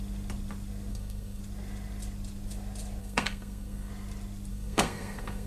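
A few faint ticks and two sharper clicks, about three and a half and five seconds in, from a small soldered part being handled between the fingers, over a steady low hum.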